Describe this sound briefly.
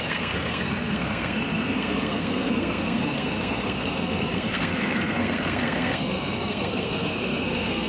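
JD360 scale RC hydraulic excavator running and digging: a steady mechanical hum made of several held tones.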